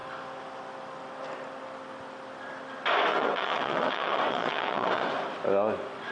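Loose corrugated metal roof sheeting rattling and banging in the wind, a run of about four loud clattering bangs, roughly two a second, starting about three seconds in after a low steady hum. The sheet is loose and the wind keeps shaking it.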